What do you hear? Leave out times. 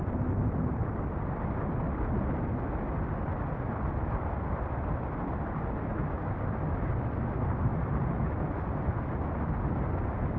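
Deep, steady rumbling roar from a composed soundscape evoking a volcanic eruption, with no separate blasts.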